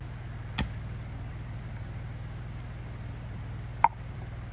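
Two sharp strikes as a maul hits the back of a hatchet driven into a log to split firewood: one about a second in, and a louder one just after four seconds with a metallic ring. Under them an engine-driven generator runs steadily.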